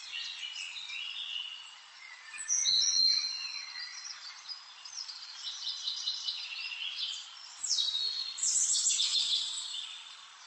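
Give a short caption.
Birds chirping and singing in bursts of quick trills and short glides.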